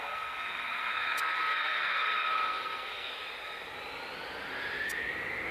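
F-35B Lightning II's jet engine whining, with a steady high whistle that swells about one and a half seconds in. Over the last couple of seconds a tone rises in pitch as the engine builds up.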